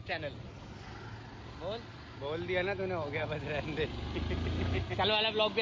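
Motorcycle engine running under two riders, a low rumble that swells about three and a half to four and a half seconds in, with voices over it.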